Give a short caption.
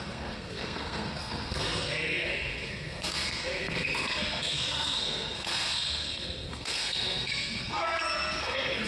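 Badminton doubles rally: rackets hitting the shuttlecock in a string of sharp cracks at irregular intervals, with shoes squeaking on the court floor.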